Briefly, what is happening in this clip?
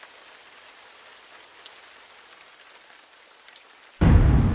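Rain and thunder.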